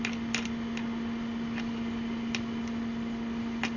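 A steady low hum with about seven faint, sharp clicks scattered through it.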